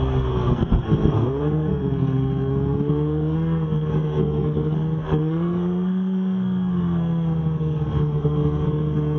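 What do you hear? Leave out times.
Snowmobile engine heard from on board, running steadily at speed.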